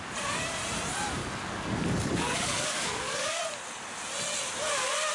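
Racing quadcopter's Racerstar BR2205 2600 kV brushless motors, on a 3-cell (3S) LiPo, whining in repeated rising and falling sweeps as the throttle is punched and eased. Gusts of wind rumble on the microphone.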